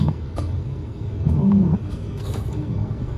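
Plastic mustard squeeze bottle sputtering and squelching as it is squeezed, in two short bursts about a second and a half apart.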